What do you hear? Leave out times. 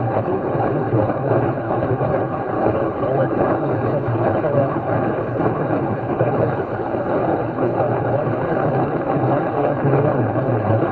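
Steady rushing static from a Philco 37-60 tube radio's speaker, tuned to a distant AM station on 1490 kHz. The noise fills the band up to a sharp treble cutoff, and no clear program audio stands out above it.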